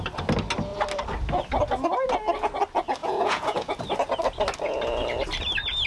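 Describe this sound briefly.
Young chickens clucking and squawking.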